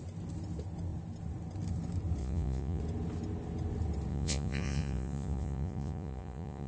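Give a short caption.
Car interior noise while driving: a steady low rumble of engine and tyres.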